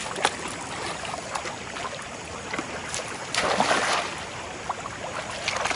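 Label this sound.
water splashing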